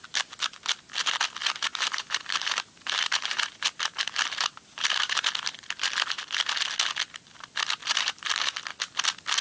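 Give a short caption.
A new LingPo 2x2 speed cube being turned rapidly by hand.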